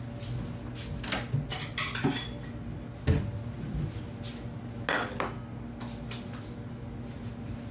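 Kitchen dishes and cutlery clinking and clattering in a string of short knocks as a white plate is taken out and handled. The plate is set down on the countertop with the loudest clack about five seconds in, then a few lighter knocks. A low steady hum runs beneath.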